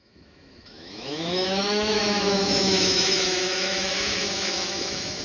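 A motor or engine spinning up: a pitched hum that rises for about a second, then holds steady, with a loud hiss over it.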